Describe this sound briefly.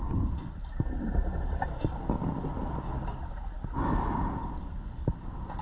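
Scuba divers' breathing heard underwater.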